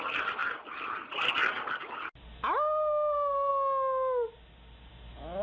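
Chihuahua howling: one long howl that rises quickly and then holds steady for under two seconds, after a stretch of indistinct noise. A second, lower howl begins near the end.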